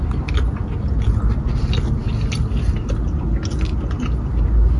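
A person chewing a bite of fried cake donut with strawberry icing and sprinkles, with small irregular mouth clicks close to the microphone. A low steady hum runs underneath.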